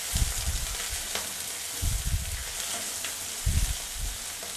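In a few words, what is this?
frying onion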